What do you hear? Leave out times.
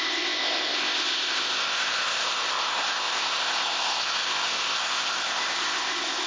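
Canister vacuum cleaner running steadily: a constant rushing hiss with a steady hum in it.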